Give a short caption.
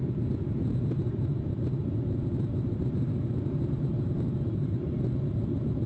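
Steady low rumble that holds at the same level throughout, with no distinct events standing out.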